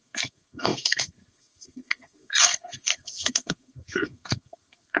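A stack of football trading cards being flipped and slid against each other in the hands: faint, irregular clicks and rustles of card stock.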